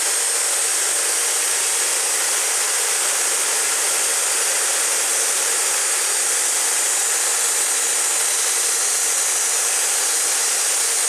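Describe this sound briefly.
Wood-Mizer LT40 portable band sawmill running.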